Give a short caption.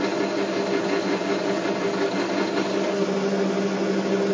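South Bend metal lathe running under power with a steady gear-train hum while single-point cutting a 1-inch UNS thread on a steel arbor.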